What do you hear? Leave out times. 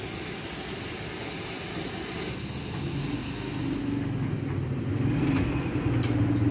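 Expobar two-group espresso machine.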